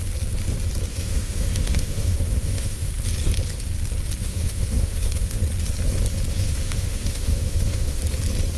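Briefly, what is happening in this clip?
Wood fire burning in an open-hearth fireplace: a steady low rumble and hiss of the flames with scattered sharp crackles and pops of the burning logs.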